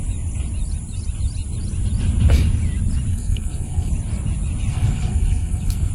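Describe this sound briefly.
Outdoor ambience dominated by low, uneven wind rumble on the microphone.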